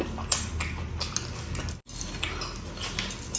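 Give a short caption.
Close-miked eating by hand: fingers mixing and scooping biryani rice on a plate, and chewing with wet mouth clicks and smacks.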